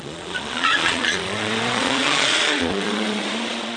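Bentley Batur's 6.0-litre twin-turbocharged W12 engine revving hard as the car launches with tyre squeal. The engine pitch climbs, then drops sharply near three seconds in at an upshift and holds steady.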